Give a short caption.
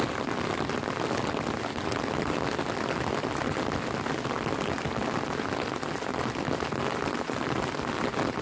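Steady rain falling.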